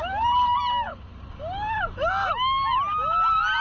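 Several passengers shrieking and whooping in overlapping rising-and-falling cries, more of them joining in over the second half, over the steady low rumble of the dune buggy and wind.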